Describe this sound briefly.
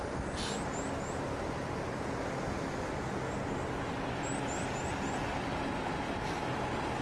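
Steady drone of idling diesel trucks parked in a truck lot.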